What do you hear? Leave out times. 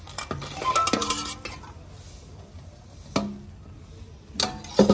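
Metal spatula scraping and clinking in a kadhai of roasted gram flour, and a steel bowl knocking on the pan's rim as powdered sugar is tipped in for besan laddoos. Separate metallic clanks, a few with a brief ring.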